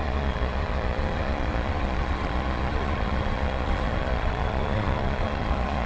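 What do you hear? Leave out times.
Fire truck engine running steadily to power the hydraulics of its 22 m aerial platform as the boom is moved.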